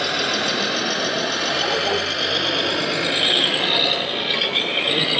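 Radio-controlled scale tipper truck with drawbar trailer driving slowly, its drive running under the steady murmur of a busy exhibition hall, with a few light clicks and rattles about four to five seconds in.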